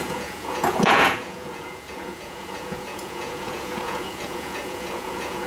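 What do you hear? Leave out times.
Seiko 6217 automatic watch movement ticking faintly and steadily.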